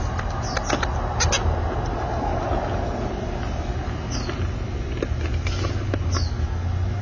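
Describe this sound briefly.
Parrot chicks begging while being hand-fed.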